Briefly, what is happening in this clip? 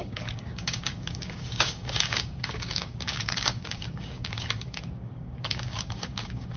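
Small clear plastic bag crinkling in the hands as it is handled and opened to get at the little white pompom balls, in many short irregular crackles.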